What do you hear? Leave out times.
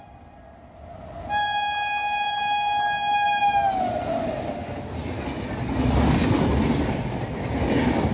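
Indian Railways train passing with its locomotive horn sounding.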